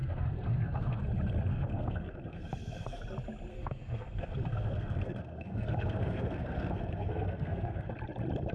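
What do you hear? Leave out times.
Scuba breathing heard underwater.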